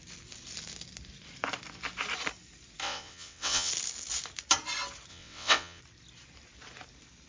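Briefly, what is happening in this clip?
Steel spatula scraping along the flat-top steel griddle in several short strokes, lifting steamed dumplings off, over a steady faint sizzle of oil and water on the hot griddle.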